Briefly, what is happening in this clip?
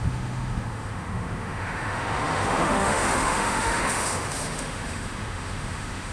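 Road vehicles on wet pavement.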